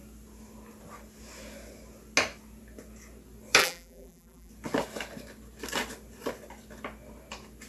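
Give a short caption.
Scattered light clicks and clacks of a plastic grabber tool gripping and handling a small plastic toy bin.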